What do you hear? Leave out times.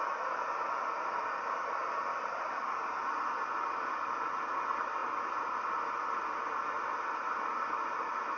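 Camp Chef Mountain Series Stryker gas-canister stove burner running at full flame, a steady, loud roaring hiss as it heats its pot of water.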